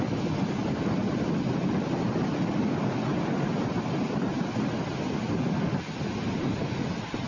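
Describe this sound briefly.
Waves breaking on a sandy beach: a steady, loud rush of surf.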